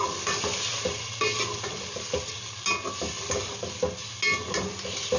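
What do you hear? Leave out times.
Slotted steel spoon stirring chicken, onions and garlic frying in a steel pot, scraping and clinking against the pot's sides with short ringing clinks, over a steady sizzle.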